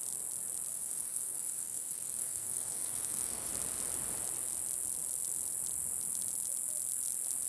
Soundscapes > Nature
Crickets chirping on a quiet beach
Crickets are chirping in Cahuita National Park in Costa Rica. In the background, gentle waves are rolling onto the shore. Recorded with an iPhone 12 Pro.
caribbean, cricket, crickets, field-recording, insects, jungle, nature